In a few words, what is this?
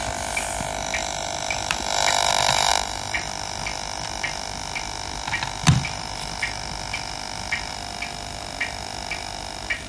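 electrical hum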